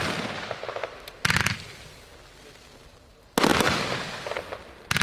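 A firework battery firing aerial shots: four loud bursts about one and a half to two seconds apart, each a quick run of sharp bangs that then fades.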